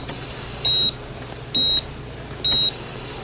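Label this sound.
heart monitor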